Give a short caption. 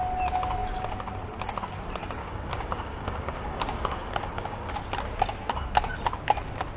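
Carriage horses' hooves clip-clopping on the street as a horse-drawn carriage passes.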